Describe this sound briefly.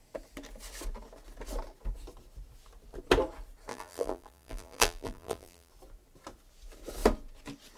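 Handling sounds of a trading-card box being opened: clicks, taps and rustles as a red tin with a hinged metal lid is opened and the wrapped card pack inside is lifted out and handled.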